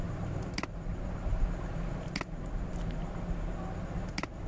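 Three single computer-mouse clicks, spaced a second and a half to two seconds apart, over a steady low electrical hum and room hiss.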